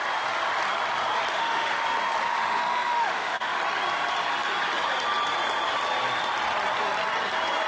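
Large concert audience applauding steadily, with a brief dropout about three and a half seconds in.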